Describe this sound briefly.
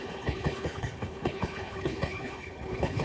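Indian Railways passenger train of AC coaches passing close at speed.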